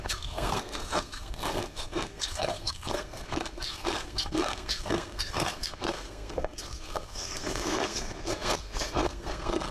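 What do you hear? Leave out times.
Close-miked crunching and chewing of frozen matcha ice, a dense run of rapid cracks with no pause.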